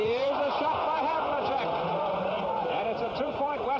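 Voices over hissy old broadcast audio: a long rising vocal sound, then a quick run of short rising-and-falling vocal sounds.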